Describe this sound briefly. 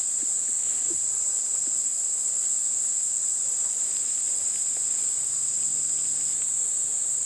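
Steady chorus of crickets and other insects: a continuous high-pitched drone.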